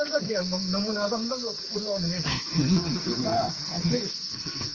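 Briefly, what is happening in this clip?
Insects droning steadily in the forest: one high-pitched, unbroken buzz.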